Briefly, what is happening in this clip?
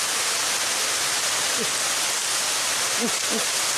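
Steady rushing noise, like a nearby stream, with light rustling of leaves and a few small snaps and clicks as tangerines are picked from the branches.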